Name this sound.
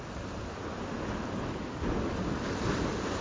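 ocean waves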